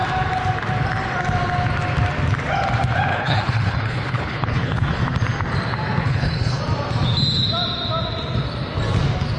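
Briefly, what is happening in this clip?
Several basketballs bouncing on a hardwood court in a large, echoing gym, under indistinct chatter from players and spectators, with occasional short high squeaks.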